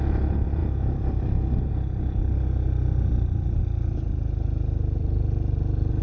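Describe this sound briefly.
ATV (four-wheeler) engine running under way along a rough dirt trail.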